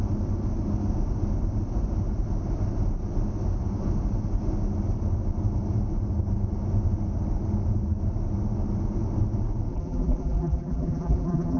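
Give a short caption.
A 2013 Dodge Challenger SRT8's 6.4-litre HEMI V8 running steadily under way, with road noise underneath.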